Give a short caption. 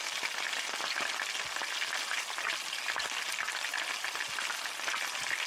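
Hot oil frying hard in a wok, a dense crackle of many sharp pops over a steady sizzle.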